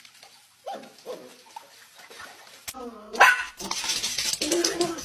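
Puppy whimpering and yelping in short cries, with a loud cry about three and a half seconds in followed by a noisy, crackling stretch of about a second and a half.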